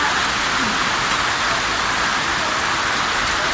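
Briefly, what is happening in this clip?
Steady rain falling through trees, an even hiss with no break.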